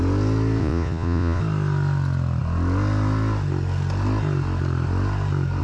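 A Honda CRF110F pit bike's small single-cylinder four-stroke engine revving up and down over and over as the rider goes on and off the throttle.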